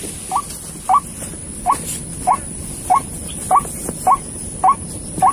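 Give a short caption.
White-breasted waterhen calling.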